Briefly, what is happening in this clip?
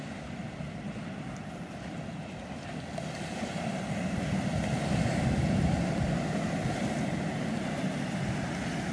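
Ocean surf breaking and washing up a sandy beach, with wind on the microphone.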